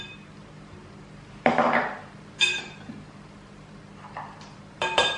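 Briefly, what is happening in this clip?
Spoon and spatula clinking against a glass spice jar and a stainless-steel cup as ground spice paste is scraped out into a glass mixing bowl.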